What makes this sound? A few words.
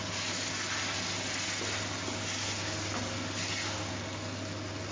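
sizzling food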